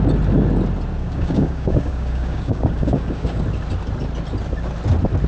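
4x4 vehicle driving over rough, stony ground: steady engine and ride noise, with wind buffeting the microphone and irregular knocks and jolts as it bumps along.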